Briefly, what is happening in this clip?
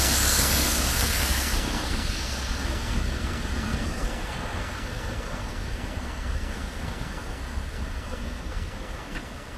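Road traffic: a vehicle passes close by with a loud rumble and hiss.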